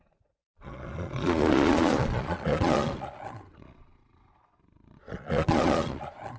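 The MGM lion's roar from the film-studio logo: a lion roaring twice, a long roar starting about half a second in, then a shorter one near the end.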